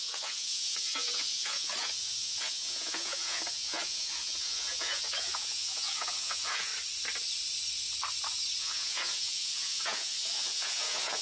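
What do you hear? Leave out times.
A machete splitting and trimming a green bamboo pole into strips.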